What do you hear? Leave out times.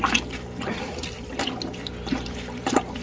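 Aquarium sponge filter being squeezed and rinsed by hand in a bucket of aquarium water: irregular sloshing and splashing. A steady low hum runs underneath.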